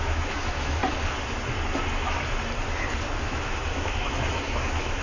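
Egg curry sizzling steadily in a frying pan as it is stirred with a wooden spatula, with a few faint scrapes and taps, over a steady low rumble.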